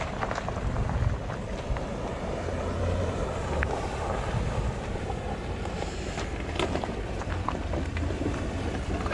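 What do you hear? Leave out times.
Off-road SUVs driving slowly through a shallow creek crossing: engines running low with water noise, and wind on the microphone.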